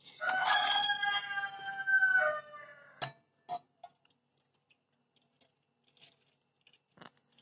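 A rooster crowing once, a long call of about three seconds that dips in pitch at the end. Right after it come two short clicks.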